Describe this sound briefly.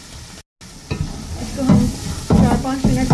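A spatula scraping and knocking against an aluminium pot as chicken and ground spices fry, with sizzling underneath.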